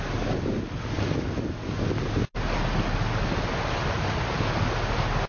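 Wind buffeting the camera microphone, a steady low rumble over the wash of choppy harbour water. The sound drops out completely for an instant twice, a little under two and a half seconds in and near the end.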